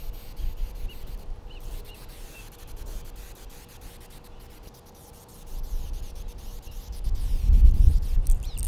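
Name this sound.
spray can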